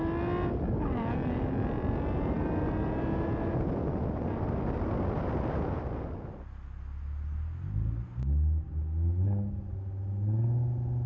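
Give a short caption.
Ford Mustang 3.7 L V6 with a Flowmaster Outlaw exhaust and X-pipe, heard from a camera on the outside of the car.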